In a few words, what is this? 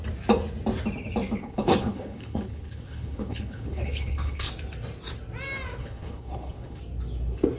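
cat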